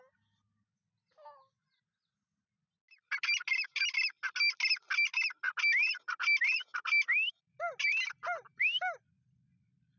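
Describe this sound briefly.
Grey francolins calling: loud bursts of rapid, repeated notes broken by rising whistled upsweeps.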